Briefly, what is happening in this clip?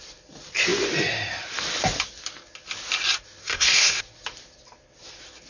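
Gloved hands handling the steel recoil spring and receiver of a Draco AK pistol during reassembly: rubbing and scraping.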